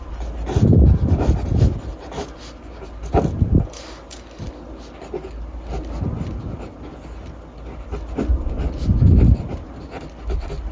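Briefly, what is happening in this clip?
Pencil sketching on paper: irregular scratching strokes of graphite, with a few soft low thuds scattered through.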